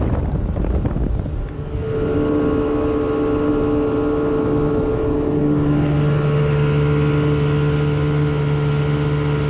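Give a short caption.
Wooldridge jet boat running under way.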